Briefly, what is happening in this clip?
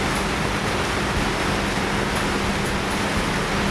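Steady rush of runoff water pouring over a spillway into the river, an even roar without breaks, with a steady low hum beneath it.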